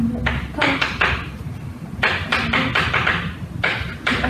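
Chalk tapping and scratching on a chalkboard while writing, an irregular run of sharp taps with short pauses between strokes.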